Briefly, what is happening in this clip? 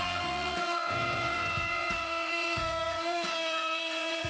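Small handheld power-tool motor, likely a cordless trim router, running with a steady high whine. Its pitch sags slowly.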